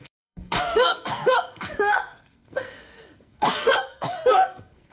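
A girl's voice making a run of short, high, squeaky nonsense calls in place of words, about six in quick succession. They are meep-like character noises.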